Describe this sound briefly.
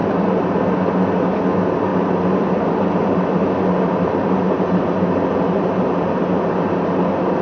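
A steady mechanical hum with a constant low tone, with a few short clicks of hand-tool work on metal scattered through it.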